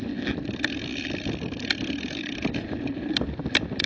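Wind rumbling on the microphone of an action camera moving along with a mountain bike on a grassy trail, with a handful of sharp clicks and rattles scattered through it.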